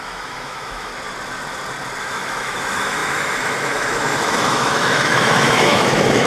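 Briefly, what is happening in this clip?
1/10-scale RC crawler trucks (a Traxxas TRX-4 and an Axial SCX10 II) driving over dirt and gravel: the whir of their electric motors and geared drivetrains mixed with tyre crunch.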